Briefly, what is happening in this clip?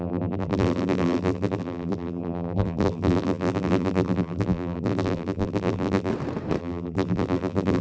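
Fireworks display with shells bursting in a dense, unbroken barrage of rapid bangs and pops.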